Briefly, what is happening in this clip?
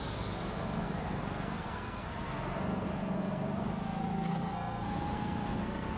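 Go-kart heard from on board while lapping a track: the motor's pitch rises and falls again and again as it speeds up on the straights and slows into the corners, over steady road and wind noise.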